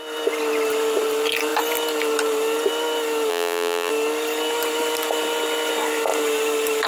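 Chunks of meat sizzling in an aluminium pot on a gas stove, with scattered crackles and pops over a steady low hum; the crackling grows denser near the end.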